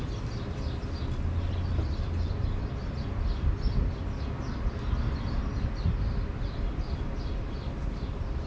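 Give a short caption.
A steady low engine rumble.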